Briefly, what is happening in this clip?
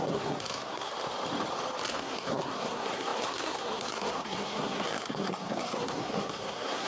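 Fairmont rail speeder rolling along the track: steady wheel-on-rail noise with the motor running, broken by frequent sharp clicks and clatter.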